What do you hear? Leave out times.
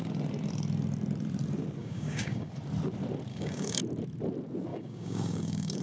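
Motorcycles, mostly big cruiser and touring bikes, riding past one after another in a group.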